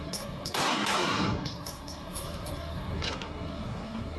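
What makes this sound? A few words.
pistol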